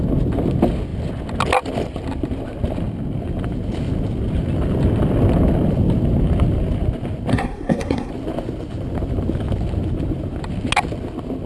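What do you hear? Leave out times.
Mountain bike rolling down rocky dirt singletrack.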